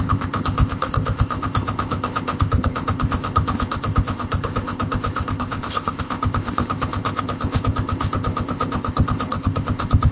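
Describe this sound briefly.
Engine of a motorized outrigger fishing boat running steadily under way, a fast even beat with an unchanging drone.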